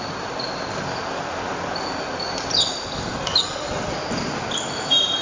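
Basketball shoes squeaking on a hardwood court in short high chirps, several in quick succession about halfway through and again near the end, over the steady noise of an indoor sports hall.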